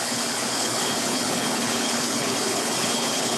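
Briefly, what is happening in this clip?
Steady machinery noise of an industrial laundry running a Milnor continuous batch (tunnel) washer and its loading conveyor, with a faint high steady tone.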